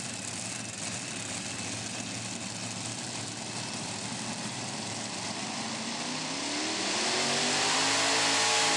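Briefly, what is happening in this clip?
Modified pulling tractor's engines running steadily.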